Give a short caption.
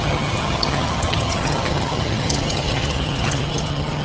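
Oil sizzling faintly in a frying pan as stuffed flatbreads fry, with scattered small pops and ticks.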